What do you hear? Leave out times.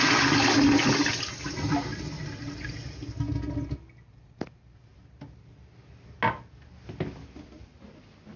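Crane Santon toilet flushing through its flushometer valve.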